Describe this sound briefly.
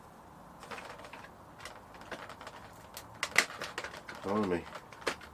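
Scattered small, sharp clicks and taps of pliers working at a control-horn clevis on a model plane's rudder, trying to spring it open.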